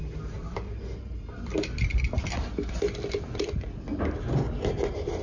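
A knife blade scraping and cutting along the painted joint between a washer box's trim flange and the textured drywall, breaking the paint seal. It starts quieter, then from about one and a half seconds in comes a run of irregular scratchy scrapes and clicks.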